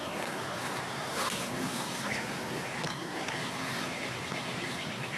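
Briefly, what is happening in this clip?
A bird calling.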